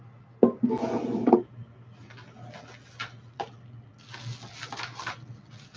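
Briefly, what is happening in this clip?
Close handling noise.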